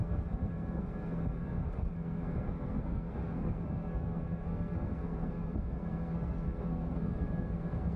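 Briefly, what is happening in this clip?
Passenger boat's engine running steadily under way, a constant drone, with wind buffeting the microphone.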